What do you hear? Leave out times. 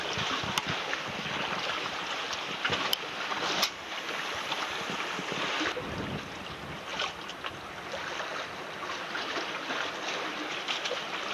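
Sea waves washing and splashing against the rocks and concrete blocks of the shoreline: a steady rushing that swells and eases in loudness.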